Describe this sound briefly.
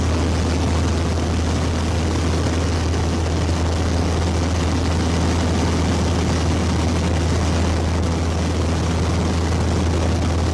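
Steady drone of an aircraft in flight heard from on board: a strong constant low hum with a few steady tones over an even rushing noise.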